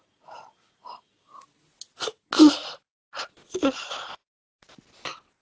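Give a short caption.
A man sneezing in a run of short, sharp bursts.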